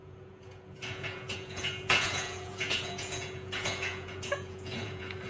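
Indian ringneck parrot chewing and gnawing at a small object with its beak: a run of irregular scratchy clicks and crunches starting about half a second in, over a faint steady hum.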